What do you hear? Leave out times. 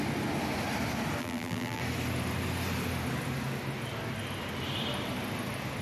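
Street traffic: car and bus engines running and passing.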